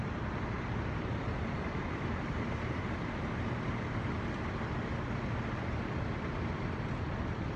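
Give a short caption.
Steady, even drone of several fire trucks' engines running.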